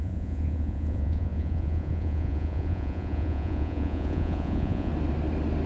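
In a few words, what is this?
motor grader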